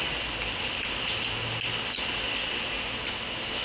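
Steady background hiss with a low hum, broken by a few faint clicks about one and two seconds in.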